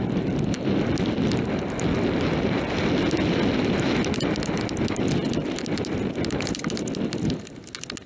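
Mountain bike tyres rolling fast over a loose gravel trail, a dense rumble full of sharp clicks and rattles. The rumble drops away about three-quarters of the way through, leaving scattered clicks.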